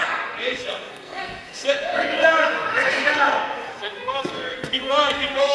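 People's voices calling out and talking, not picked up as words, with a single brief thud about four and a half seconds in.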